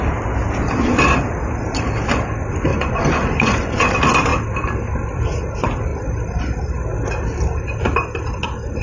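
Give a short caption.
Aluminium folding camping table being handled: irregular metal clicks, clacks and knocks as its folding leg brackets are worked and the frame and top panel are moved.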